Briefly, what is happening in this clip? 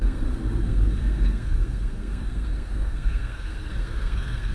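Motorcycle running as the bike rolls along at low speed, with a steady low wind rumble on the rider's microphone.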